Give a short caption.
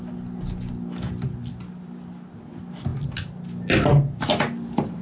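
Hand tools and speargun shooting line being handled on a wooden tabletop.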